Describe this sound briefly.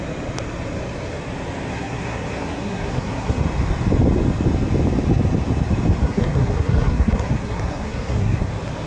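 Inside the cabin of a 2017 Volvo S90 just after starting: the engine idles under a loud, uneven rushing noise from the climate-control fan.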